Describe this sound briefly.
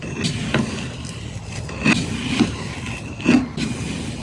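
Kitchen knife slicing through a banana, the blade scraping through the fruit and tapping the plastic cutting board: several soft cuts spaced out.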